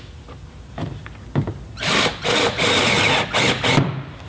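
Cordless drill/driver running a stainless steel screw through a jet ski front sponson into the hull, in several short bursts over about two seconds, ending in a sharp knock as it stops. A few light clicks come before it.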